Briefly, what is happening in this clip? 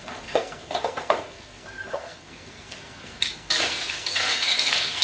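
A spatula scraping and clattering clams in their shells around a wok while stir-frying them. A few scattered clinks come first.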